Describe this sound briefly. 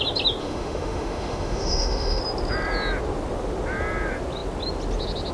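Birds calling.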